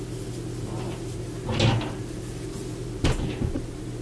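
Two short knocks, a louder one about two seconds in and a softer one about three seconds in, from crocheted cotton work and a hook being handled on a tabletop, over a low steady hum.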